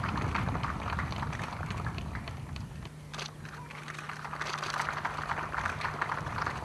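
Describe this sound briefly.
Audience applauding as an award is presented, swelling and fading in waves.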